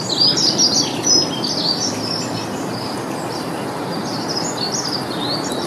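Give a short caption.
Small birds chirping, many short high calls coming and going throughout, over a steady outdoor background hiss.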